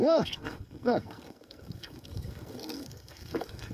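Boiling water poured from a kettle onto a wire-mesh cage trap, a fairly quiet, steady splashing that follows two short voice-like calls in the first second or so.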